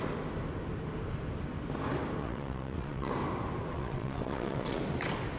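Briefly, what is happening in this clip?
Tennis ball struck by rackets in a reverberant indoor court hall.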